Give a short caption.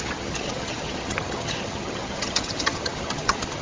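Typing on a computer keyboard: short runs of keystrokes with pauses between them.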